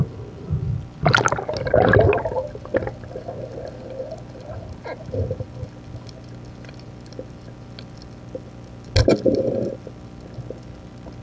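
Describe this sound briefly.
Underwater knocks and gurgling water, muffled as heard by a camera under the sea: a few short bursts.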